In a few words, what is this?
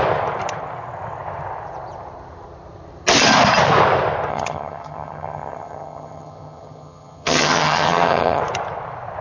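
revolver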